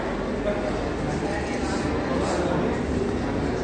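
Indistinct background chatter of people in a large indoor hall, over a steady low rumble.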